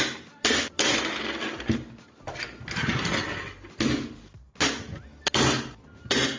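Colouring pencils being taken from their box and set down on a tabletop: a run of sharp clicks, clatters and rustles, some drawn out to about a second.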